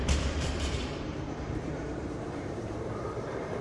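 Bumper-plated barbell bouncing and rattling on a rubber gym floor after being dropped, a few knocks in the first second, followed by a steady rushing noise.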